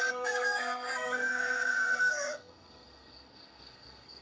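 A rooster crows once, a long crow of about two seconds that cuts off abruptly. After it, crickets chirp faintly and steadily.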